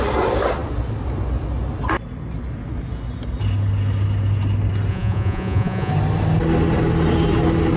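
A sharp click about two seconds in, then a countertop microwave oven switched on by its timer dial and running with a steady low hum, a second, higher hum joining near the end.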